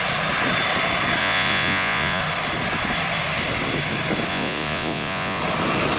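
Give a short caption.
Airbus A320 jet engines running as the airliner rolls past and away down the runway. The sound is a steady engine noise with no distinct events.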